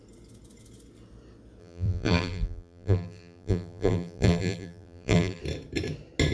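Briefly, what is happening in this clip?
Glass goblet knocking and clinking against a plate as its chamoy-coated rim is pressed and turned in chili powder.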